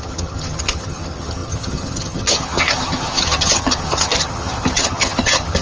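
Wood campfire crackling, with irregular sharp pops and snaps that come thicker and louder from about two and a half seconds in.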